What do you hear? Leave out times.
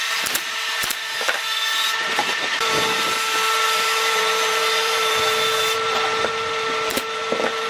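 Electric power tool sanding wood: a steady motor whine over abrasive rubbing.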